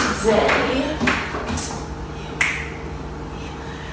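A woman's voice, soft and broken into brief fragments, over a steady faint hum.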